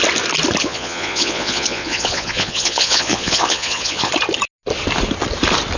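Water trickling and splashing in a small stream, with many small irregular clicks. After a sudden cut about four and a half seconds in, footsteps on a gravel walking track.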